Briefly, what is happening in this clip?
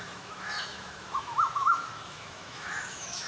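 Morning bird chorus.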